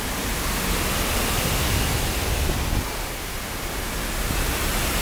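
Wind rushing and buffeting over the microphone in the fast airflow of a steep paramotor turn, a steady rush with an uneven low rumble.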